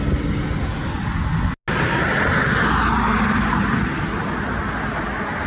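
Street background noise: a steady rumble of traffic, swelling for a couple of seconds as a vehicle goes by. The sound cuts out for an instant just under two seconds in.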